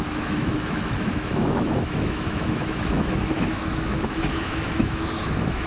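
Passenger train running along the track, heard from a carriage window: a steady rumble of the wheels on the rails with a steady low hum over it.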